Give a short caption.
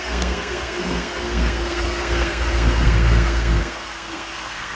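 Road and wind noise from a moving car, a steady hiss throughout.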